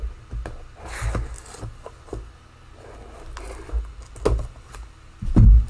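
Hands handling a cardboard box of trading-card packs: scattered light taps and scrapes, with one louder dull thump near the end.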